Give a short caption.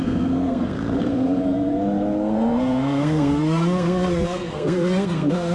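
Motocross bike's engine heard from the rider's own machine under hard acceleration: the pitch climbs, drops back and climbs again several times as it shifts up through the gears.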